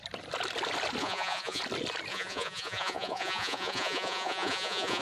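Water sloshing and splashing in a plastic basin as a hand swishes and scrubs muddy plastic toys through it, a continuous busy splashing that picks up about half a second in.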